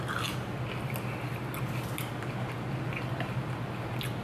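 Close-up eating sounds: chewing and crunching of crispy fried food, with scattered sharp crackles of breading being bitten and torn.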